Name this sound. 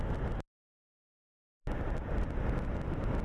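waterfall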